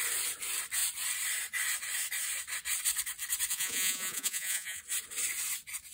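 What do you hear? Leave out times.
Yellow watercolour pencil scratching on brown paper in quick, short back-and-forth colouring strokes.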